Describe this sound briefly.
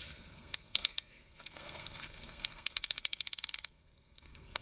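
Scattered sharp clicks and knocks of handling a tape measure and a caught bass on a wooden bench.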